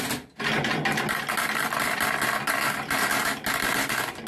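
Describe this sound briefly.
A stream of glass marbles rolling down a wooden chute, clacking against wooden deflector blocks and each other and dropping into a toy garbage truck's plastic bin.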